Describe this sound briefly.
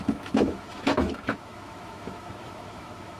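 A cat playing with a fabric play tunnel.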